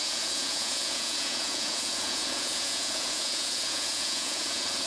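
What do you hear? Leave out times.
An Airbus EC135P-2 (H135) helicopter on the ground after landing, its twin turboshaft engines and rotor running steadily.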